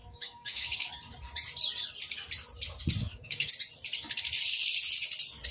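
A flock of small white aviary birds flapping their wings and fluttering against wire mesh, with a few short high chirps. About four seconds in, a dense rush of wingbeats lasts just over a second.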